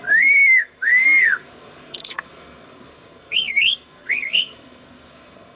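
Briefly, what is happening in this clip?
Black-capped lory calling.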